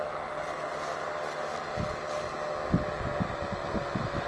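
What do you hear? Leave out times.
Paramotor engine running steadily as the powered paraglider flies.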